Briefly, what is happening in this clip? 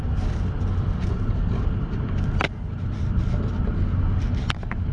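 Steady low rumble throughout, with scattered sharp clicks and scrapes as small dry cat treats are dropped onto a paper plate.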